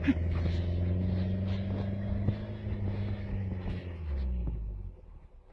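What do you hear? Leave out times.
Jeep Cherokee's engine running under load as it pulls through deep snow, its pitch rising and falling slowly.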